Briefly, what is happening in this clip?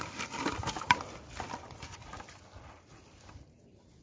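Uneven crunching and crinkling of trampled dry weeds and thin plastic bottles as a person steps through the vegetation and handles and sets down the bottles.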